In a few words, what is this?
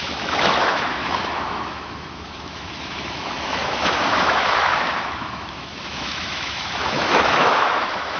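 waves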